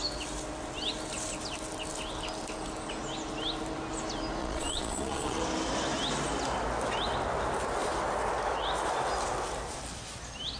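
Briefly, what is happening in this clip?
Many small birds chirping and singing over a steady outdoor ambience.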